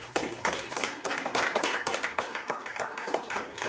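A small group of people applauding, the separate hand claps easy to pick out.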